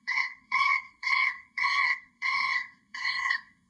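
A toddler letting out a run of seven high-pitched, monkey-like shrieks, each rising and falling in pitch, about one every half second.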